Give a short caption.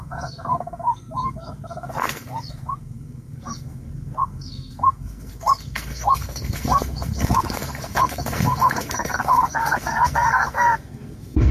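White-breasted waterhen calling.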